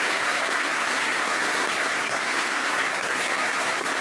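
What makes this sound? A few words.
applause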